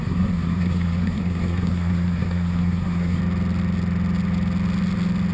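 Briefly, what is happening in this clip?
Cessna 150's four-cylinder Continental O-200 engine and propeller running steadily in flight, heard loud from inside the cockpit as an even drone.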